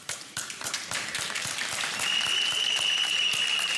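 Audience applause, with many separate hand claps. About halfway through, a long, steady high whistle joins in and holds almost to the end.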